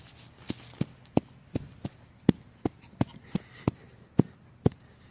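A series of sharp knocks in an uneven run, about two to three a second, after a faint hiss at the start.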